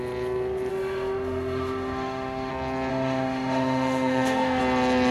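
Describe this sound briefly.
Engine and propeller of a flying scale model Republic P-47 Thunderbolt.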